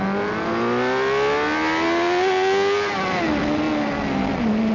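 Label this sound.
motorcycle engine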